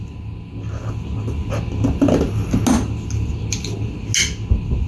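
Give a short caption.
Zipper of a GoPro Casey camera case being pulled, with handling clicks and rustling.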